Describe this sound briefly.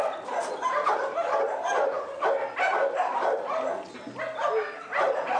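Many kennelled shelter dogs barking at once, a continuous mix of overlapping barks.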